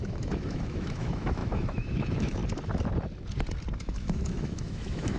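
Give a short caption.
Wind buffeting an action-camera microphone at speed, over the steady clatter and rattle of a downhill mountain bike (chain, suspension and tyres) running over loose, rocky gravel.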